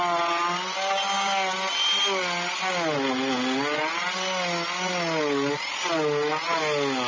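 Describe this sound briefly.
Electric handheld router cutting a decorative pattern into wood.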